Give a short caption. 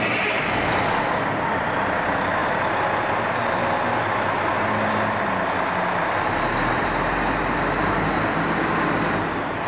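Fire engine's diesel engine running steadily at idle while the truck is held in drive against its spring parking brakes, a check that the rear spring brake canisters hold.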